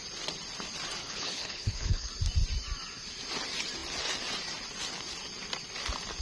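Leaves and undergrowth rustling, with small snaps, as termite mushrooms are picked by a gloved hand. A steady high insect chorus runs behind, and a few low bumps come about one and a half to two and a half seconds in.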